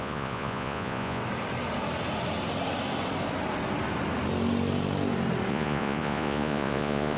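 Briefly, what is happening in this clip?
Street traffic: light diesel trucks driving past with motorbikes, the engines running steadily.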